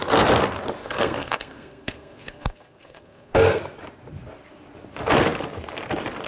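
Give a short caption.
Plastic sheeting crinkling and rustling as it is pulled over a plywood box.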